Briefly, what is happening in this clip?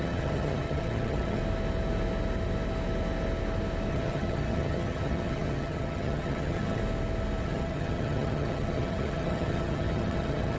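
Steady aircraft cabin noise in flight: an unbroken engine drone and rushing air with a constant whine over it.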